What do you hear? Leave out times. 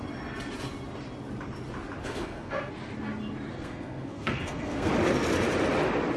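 Siemens Inspiro metro train running, heard from inside the car.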